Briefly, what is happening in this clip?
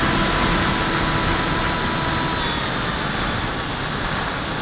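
Electric motor and propeller of a HobbyKing Skyfun foam RC plane whining in flight, heard through the on-board camera under heavy wind rush.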